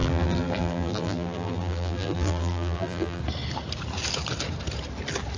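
Wet eating sounds: fingers squelching pork curry into rice and mouth sounds of chewing, with scattered soft clicks and smacks that cluster near the end.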